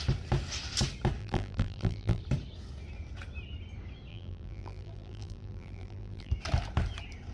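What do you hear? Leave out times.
Hammer driving nails through vinyl siding into the wall, in four bursts of several quick blows each. Birds chirp faintly in the background over a low steady outdoor rumble.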